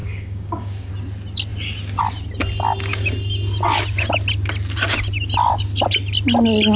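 A hen clucking softly with her young Aseel chicks peeping, in scattered short calls, with a longer, lower call near the end. A steady low hum runs underneath.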